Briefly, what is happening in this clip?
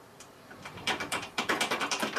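Hand tools clicking and clinking on metal as a motorcycle gas tank mounting bolt is worked in.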